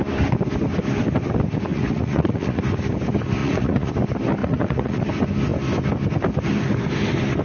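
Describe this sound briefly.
A motorboat's engine running steadily while the boat is under way, with wind buffeting the microphone.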